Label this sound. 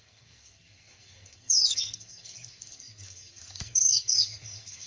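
minivet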